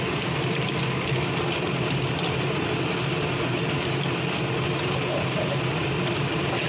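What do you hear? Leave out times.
Sweet potato slices deep-frying in hot oil and caramelizing sugar in a wok: a steady sizzle with fine crackles, over a steady low hum.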